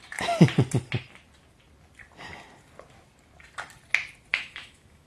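Dog licking eggshells, a few short faint clicks and scrapes, mostly in the second half. A brief sound of a man's voice about half a second in.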